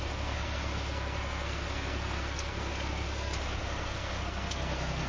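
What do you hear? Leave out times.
UTB Universal 445 DT tractor's four-cylinder diesel engine running steadily under load while tilling with a rear rotary tiller, heard from inside the cab.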